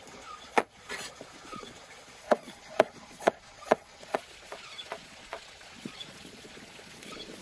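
A series of sharp knocks from kitchen utensils at work: one about half a second in, then a run of about two a second, growing fainter and sparser toward the end.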